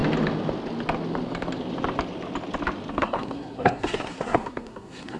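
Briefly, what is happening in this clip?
Footsteps and the knocking rattle of a wooden handcart being wheeled over a leaf-strewn dirt path.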